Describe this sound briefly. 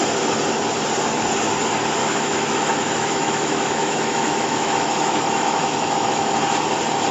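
Hydraulic chopped-hay bagging baler running: a steady machine hum with a few constant tones over a wide hiss, from its electric motor and hydraulic pump.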